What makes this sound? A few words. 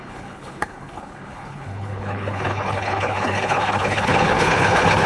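lathe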